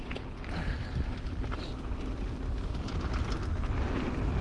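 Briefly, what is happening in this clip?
Wind buffeting the microphone and mountain-bike tyres rolling over loose, gravelly dirt on a fast singletrack descent, with scattered clicks and rattles from the Ragley Big Al aluminium hardtail.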